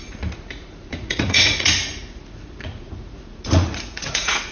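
Sharp clicks and knocks of a Magpul AR wrench working against the castle nut on an airsoft M4 buffer tube as the nut is broken loose. They come in two short clusters, about one and a half seconds in and again near the four-second mark.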